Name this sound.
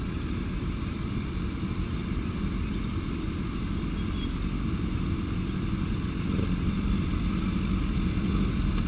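motorcycle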